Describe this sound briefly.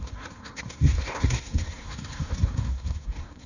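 Two young dogs play-fighting.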